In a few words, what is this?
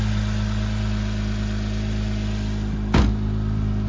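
car engine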